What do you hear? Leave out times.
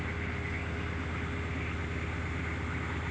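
Tow truck's V8 diesel engine running steadily at high idle with the PTO engaged, driving the wrecker's hydraulic pump as the boom is raised.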